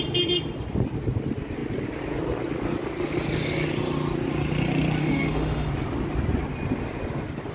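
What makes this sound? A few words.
traffic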